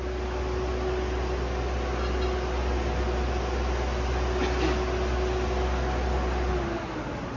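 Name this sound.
engine-driven welder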